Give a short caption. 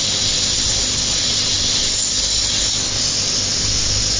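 Hot air rework station blowing a steady airy hiss, with brighter surges that come and go.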